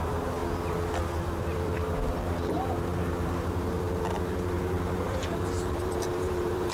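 Distant aircraft engines droning steadily: a low rumble with a steady hum, broken only by a few faint clicks.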